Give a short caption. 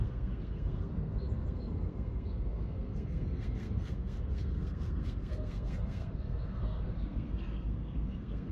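Small birds chirping in the background over a steady low rumble.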